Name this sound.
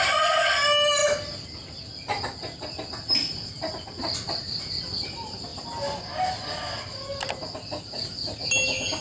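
rooster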